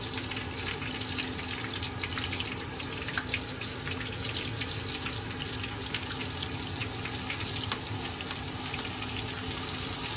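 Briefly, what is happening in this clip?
Hot oil in a frying pan sizzling as flour-dredged whole hatahata (sandfish) deep-fry.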